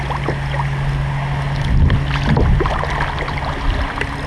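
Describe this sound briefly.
Water and handling sounds from a kayak while a hooked sheepshead is played on rod and line: scattered knocks and clicks, with a low hum that comes and goes.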